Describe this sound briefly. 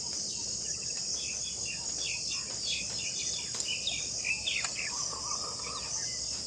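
A steady, high-pitched insect chorus, like crickets.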